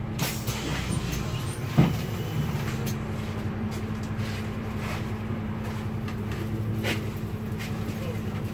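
Cabin sound of a Solaris Urbino 8.9LE city bus on the move: a steady engine and road hum with light rattles, and one sharp knock about two seconds in.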